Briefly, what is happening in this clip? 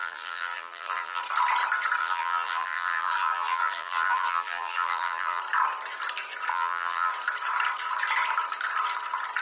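Water from a small metal tiered cascade fountain trickling down from one leaf-shaped cup to the next into a rock-filled basin, a steady trickle flecked with small splashes.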